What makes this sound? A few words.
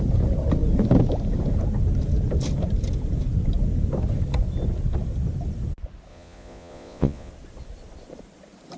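wind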